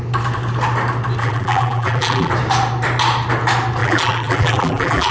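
Table tennis ball clicking in a quick, even run of light ticks off the paddles and table, over a steady low hum.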